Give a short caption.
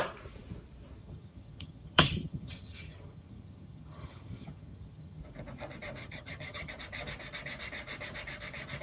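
Brush-tip marker rubbing over paper as areas are coloured in, a soft steady scratching.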